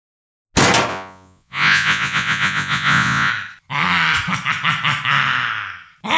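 A sudden thunk about half a second in, then a deep voice in three long, pulsing, wordless vocal outbursts of about two seconds each.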